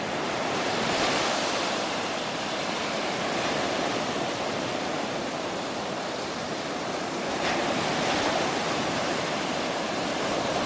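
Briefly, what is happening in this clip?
Surf breaking and washing up a sandy beach.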